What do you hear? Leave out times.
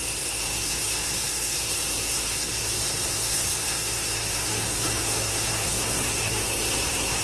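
Homemade band sawmill running steadily, its band blade sawing lengthwise through a birch log under the even drone of the mill's drive motor.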